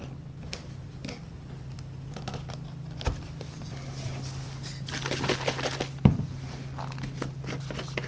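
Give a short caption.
Leather sheath and small hand tools being handled on a workbench.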